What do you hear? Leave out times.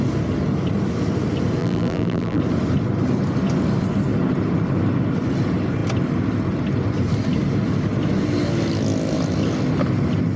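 Steady low engine hum with road and wind noise inside a moving vehicle, holding at an even level throughout.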